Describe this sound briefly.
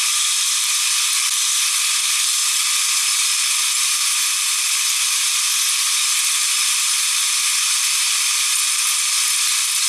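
Bratwurst sizzling as it fries in a pan, a steady even hiss.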